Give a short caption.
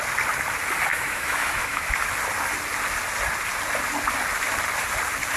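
Steady splashing hiss of fountain jets falling back into a pond, with a low rumble underneath.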